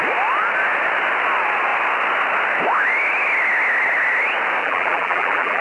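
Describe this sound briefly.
Shortwave radio receiver hiss and static with whistling tones that glide up and down.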